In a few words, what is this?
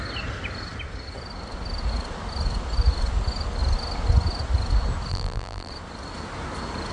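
cricket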